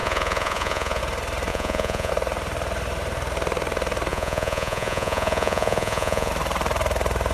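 Air ambulance helicopter hovering low and descending to land, its rotor beating and turbine running steadily and loudly.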